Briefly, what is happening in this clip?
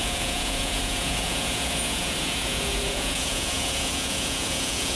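Sheet-fed thermoforming machine running with a steady mechanical hum and hiss.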